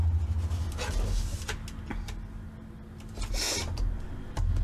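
Sheet of paper rustling and sliding as it is laid on a paper trimmer and smoothed by hand, with one brief swish of paper about three and a half seconds in.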